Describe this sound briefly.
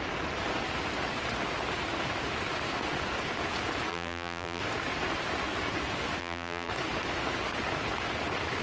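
Steady rain falling, with single drops now and then standing out as sharper ticks.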